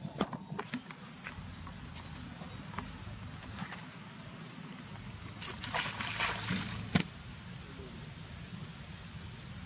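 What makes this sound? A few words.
insects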